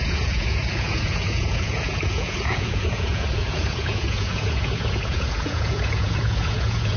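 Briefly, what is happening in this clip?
Steady running and trickling water from a backyard koi pond's waterfall stream.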